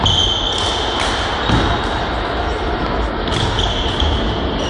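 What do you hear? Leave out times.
Badminton rackets striking shuttlecocks in rallies on several courts, with sharp pops scattered through. Shoes squeak briefly on the sports-hall floor, and voices murmur in the background.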